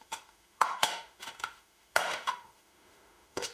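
Several sharp hard-plastic clicks and snaps as a small plastic spoon clipped to a plastic cup lid is handled, the loudest about one and two seconds in.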